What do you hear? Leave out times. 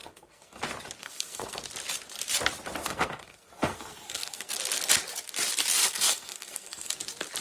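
Patterned gift wrapping paper being crumpled and torn off by hand, in irregular rustling bursts, with a few sharp knocks of packages being handled.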